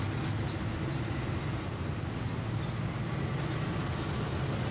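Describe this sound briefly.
Motorcycle engine running steadily at low road speed, with surrounding traffic and road noise.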